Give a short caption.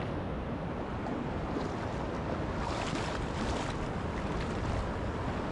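Sea waves washing onto the shore, with wind on the microphone.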